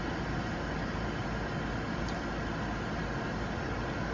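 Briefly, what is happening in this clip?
Steady rush and hum inside a car cabin with the engine running and the air-conditioning fan blowing, with a few faint clicks.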